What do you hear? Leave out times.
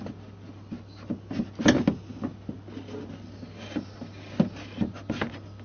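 Plastic headlight assembly being worked into its opening in the car's wing.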